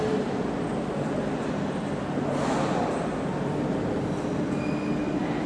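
Von Roll MkIII monorail train starting to pull out of the station, a steady running noise with a brief hiss about two and a half seconds in and a low, even hum coming in shortly after as it gets under way.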